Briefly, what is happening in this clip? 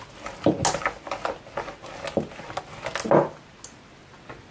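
Wooden hand roller rolled over a sheet of sticky clear slime mixed with pencil lip balm: irregular small sticky clicks and squelchy pops.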